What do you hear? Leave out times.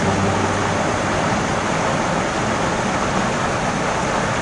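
A river flowing over and around rocks: a steady rushing of water.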